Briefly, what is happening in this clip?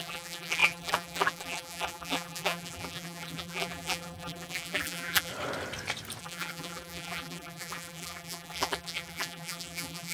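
Several opossums chewing and crunching dry kibble from a shared dish: an irregular run of crisp bites and clicks.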